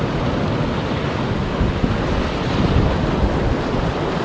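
Sea surf washing and breaking against a rocky shore, with wind buffeting the microphone in uneven low rumbles.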